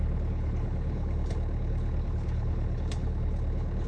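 An engine idling steadily at a constant low pitch, with two faint clicks about a second and a half apart.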